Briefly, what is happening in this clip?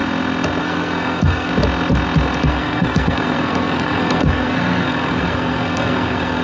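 Asus X543UA laptop running with a steady hum of several fixed tones from its cooling fan and hard drive. Irregular sharp clicks and knocks are scattered through, in clusters.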